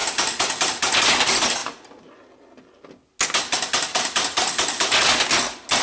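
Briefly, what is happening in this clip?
Electromechanical horse-race pinball machine's relays and stepper units clattering.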